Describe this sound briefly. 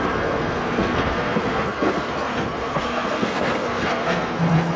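Heavyweight steel passenger coaches rolling slowly past, their wheels clicking and rumbling over the rails.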